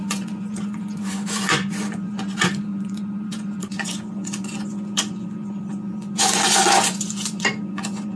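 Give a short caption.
Cooking clatter: a wooden spoon scraping and knocking in a pot, with pots and a baking dish clinking. The knocks are scattered, with a few longer scrapes, over a steady low hum.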